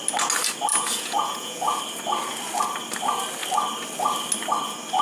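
A hand kneading and pressing a moist, sticky filling of mawa and coarsely ground nuts against a steel plate: a soft squishing rub repeating about twice a second, with a few light clicks of fingers or bangles against the plate near the start.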